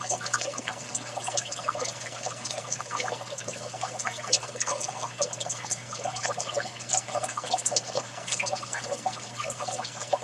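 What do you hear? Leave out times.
Saltwater aquarium water trickling and splashing: an unbroken patter of small crackles and splashes over a steady low hum.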